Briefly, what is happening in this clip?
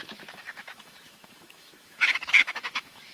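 Griffon vulture calling: harsh, rasping, rattling calls in several bursts.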